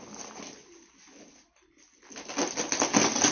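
Woven plastic sacking and packing tape being torn and pulled off a cardboard box, crackling and rustling, with a brief pause about halfway and a dense stretch of tearing near the end.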